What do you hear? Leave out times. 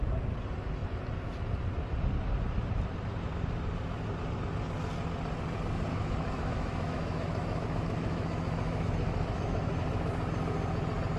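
A line of tow trucks driving slowly past, their engines running with a steady low drone.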